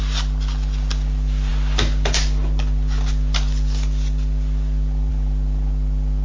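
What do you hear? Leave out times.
Plastic CD jewel cases being handled on a wooden desk: a dozen or so sharp clicks and clacks as cases are closed, picked up and set down.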